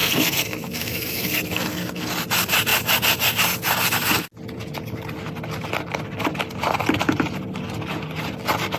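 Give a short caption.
Rubber suede eraser scrubbed back and forth over a suede handbag, a dry-cleaning step that lifts dirt from the nap.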